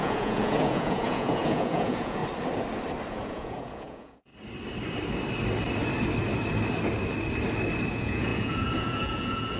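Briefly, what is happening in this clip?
Subway train running on the rails.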